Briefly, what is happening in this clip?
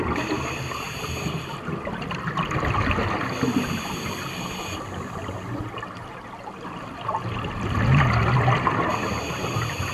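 A scuba diver breathing through a regulator underwater, picked up by a camera.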